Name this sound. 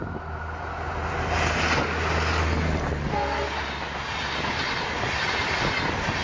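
train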